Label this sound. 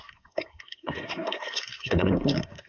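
water lapping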